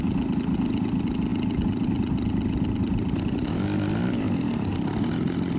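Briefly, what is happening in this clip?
Large model biplane's engine idling on the ground with its propeller turning: a steady, rapid putter.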